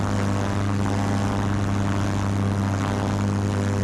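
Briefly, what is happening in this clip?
Paramotor engine and propeller running at a steady, unchanging pitch.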